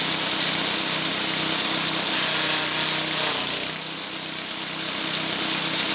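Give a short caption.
Chaff cutter (grass chopper) driven by a small engine, running steadily, with several brief bursts of chopping noise as handfuls of dry rice straw are fed through the blades.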